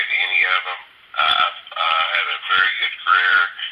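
A man's voice talking over a telephone line, sounding thin and narrow like a phone call.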